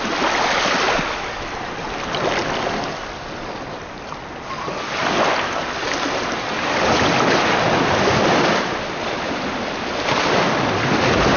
Soundscapes > Nature
Sea. Seagulls. Light surf.
sea, seagull, waves